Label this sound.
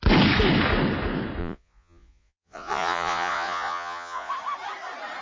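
gunshot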